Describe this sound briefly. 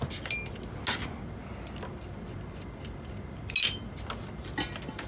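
Small metal parts of an Abu Garcia Ambassadeur 2500C baitcasting reel clicking and clinking irregularly as the reel is taken apart and the pieces are set down on a wooden tray.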